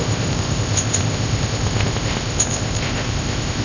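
Two faint computer mouse clicks, each a quick press and release, about a second and a half apart, over a faint steady low hum; otherwise near silence.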